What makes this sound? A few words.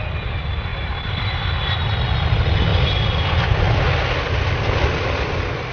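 airplane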